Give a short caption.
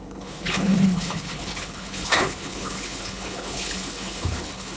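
Kitchen sink faucet running while dishes are washed and rinsed, with scattered clinks and knocks of dishware against the sink.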